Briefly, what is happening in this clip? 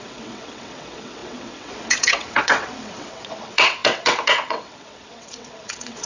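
Sharp little clicks and taps of miniature kitchenware being handled.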